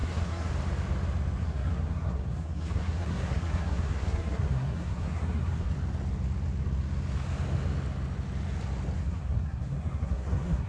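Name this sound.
waves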